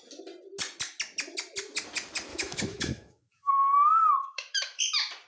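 Indian ringneck parakeets: a fast run of about ten sharp clicks in the first half, then one clear whistle that rises and falls, followed by a few short high chirps.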